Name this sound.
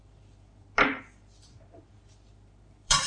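whisk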